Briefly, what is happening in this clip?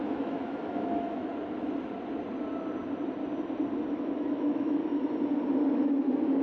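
Kobe City Subway 1000 series train with Hitachi GTO-VVVF traction equipment running.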